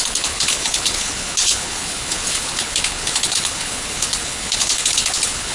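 Computer keyboard being typed on in several short bursts of quick keystrokes, with brief pauses between the bursts.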